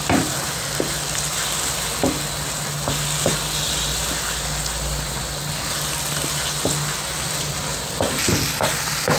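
Soaked semolina sizzling in a pan of hot sugar syrup and oil while a wooden spatula stirs it steadily, with scattered knocks and scrapes of the spatula against the pan. A few louder knocks come near the end.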